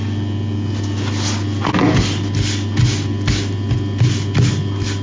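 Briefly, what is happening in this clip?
A palm patting and pressing a thin raw roti down on a dry flat pan.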